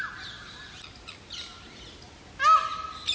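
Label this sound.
peacock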